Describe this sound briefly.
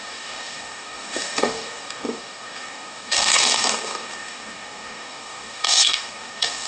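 A few short bursts of handling noise, rustling and clatter.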